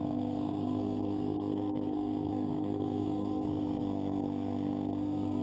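Vehicle engine running steadily at cruising speed, heard from on board: a loud, even hum that holds nearly one pitch.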